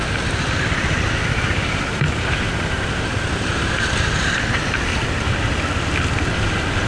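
Bajaj Pulsar motorcycle ridden slowly over a wet, rutted mud track: a steady rumble of engine and tyres in mud, with a few light ticks and one sharp knock nearly two and a half seconds in.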